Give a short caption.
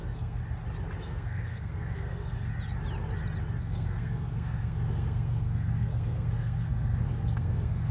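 GEU-40 diesel-electric locomotive hauling a container train on approach.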